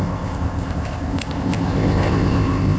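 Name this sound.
tools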